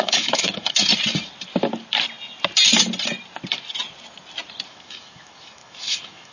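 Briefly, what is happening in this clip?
Sword-and-shield sparring.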